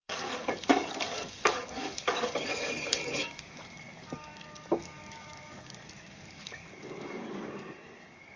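Wood burning in the firebox of a wood-fired train kiln, crackling and popping. The crackles come thick and fast for about three seconds, then thin out to a few scattered pops.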